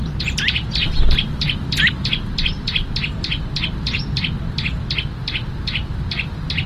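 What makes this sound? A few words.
bird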